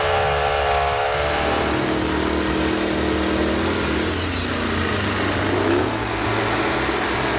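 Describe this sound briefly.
Portable band sawmill running as its band blade saws through a log: a steady engine note with a few brief pitch dips.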